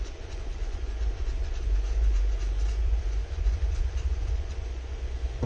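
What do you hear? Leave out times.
Steady low background rumble.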